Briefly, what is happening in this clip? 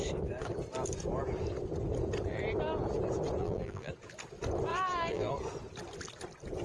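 Steady wind and water noise on a small boat in choppy water, with brief indistinct voices now and then.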